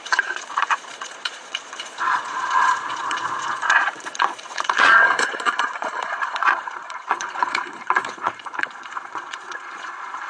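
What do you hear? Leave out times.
Underwater sound picked up through a speargun-mounted camera's housing.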